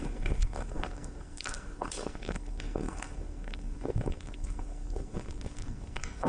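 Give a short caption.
Close-miked eating sounds of soft cream cake: wet mouth smacks and chewing, with the spoon scooping and clicking in the paper tub, at irregular moments throughout. A faint steady hum underlies it.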